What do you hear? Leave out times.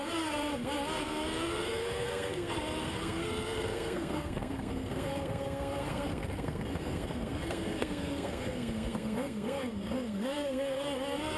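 Fiat 500 race car's Kawasaki ZX-12R inline-four motorcycle engine running hard, heard from a camera on the car's flank. Its revs rise and fall over and over, dropping deeply a few times, as the car is driven through slalom turns.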